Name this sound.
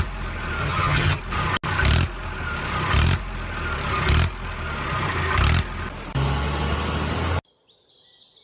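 tractor engine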